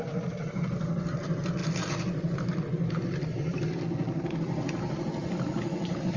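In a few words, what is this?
toy train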